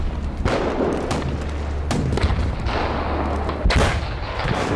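Artillery and gunfire on a military firing range: a series of heavy shots and booms, the clearest about a second in, two seconds in and just before four seconds, the last the loudest. A low steady rumble runs underneath until that last shot.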